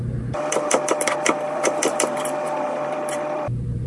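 Kitchen knife cutting mango on a plastic cutting board: a quick run of sharp taps of the blade against the board, with one more tap near the end, over a faint steady hum.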